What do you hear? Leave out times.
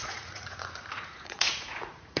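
Small plastic containers handled over slime in a glass dish: sharp clicks and taps.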